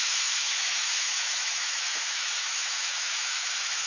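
Ground spices and oil in a kadai hissing and sizzling loudly and steadily after a splash of water, the hiss sitting high and easing slightly near the end. The water keeps the dry spice paste from burning while it is fried down.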